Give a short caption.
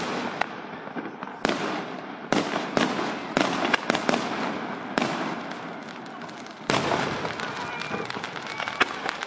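Aerial fireworks display.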